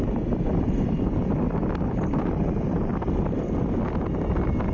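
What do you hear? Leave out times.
Loud, steady rush of wind on the microphone mixed with the running of a moving motor scooter.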